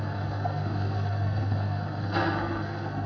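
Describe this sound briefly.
Food-grade Z-type bucket elevator conveyor running with a steady mechanical hum.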